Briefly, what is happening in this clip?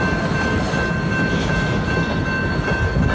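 Freight train of boxcars rolling past a grade crossing: steady wheel-and-rail rumble with irregular clacks, under a steady high-pitched ringing of several held tones.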